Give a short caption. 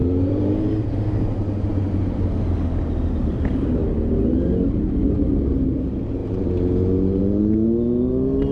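Superbike engine under hard acceleration, its pitch climbing in several long rising sweeps as it pulls up through the gears.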